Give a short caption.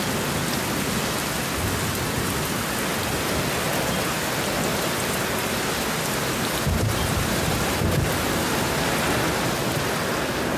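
Steady rain falling.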